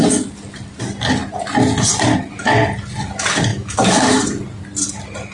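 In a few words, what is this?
spoon and pan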